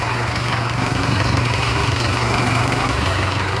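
Mahindra Arjun 555 DI tractor's four-cylinder diesel engine idling steadily, with an even low pulsing.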